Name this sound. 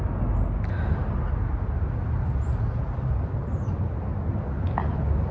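background noise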